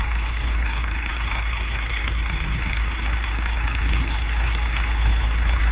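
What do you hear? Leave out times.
DAF XF 105.410's 12.9-litre PACCAR MX straight-six diesel idling steadily.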